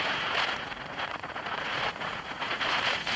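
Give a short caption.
Wind rushing over the microphone of a bicycle-mounted camera as the cyclist rides downhill at speed, with the hiss of tyres on a wet road.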